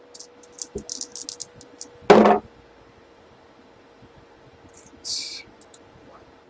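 A pair of dice picked up with a brief scrape and rattled in the hand as light clicks, then tossed down onto a cardboard box with a sharp knock about two seconds in. A short rustle follows near the end.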